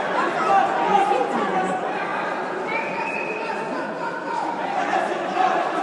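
Spectators chattering in a large sports hall: many voices overlapping at a steady level, none standing out, with the hall's echo.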